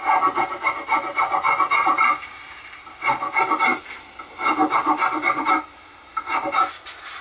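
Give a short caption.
Metal hand file rasping along the edge of a wooden block in repeated back-and-forth strokes.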